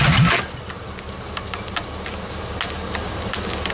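A short loud burst, then scattered, irregular sharp clicks and taps. There is no steady running or cranking sound: the engine is not turning over.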